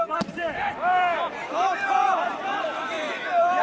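Open-air shouting from players and spectators at a football match, loud and continuous from about a second in. A sharp thud about half a second in is a football being kicked, and a second short knock comes near the end.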